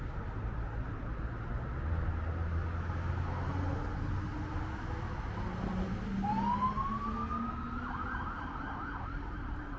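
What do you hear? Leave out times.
Police car siren giving short rising whoops over the steady rumble of traffic on a busy multi-lane road.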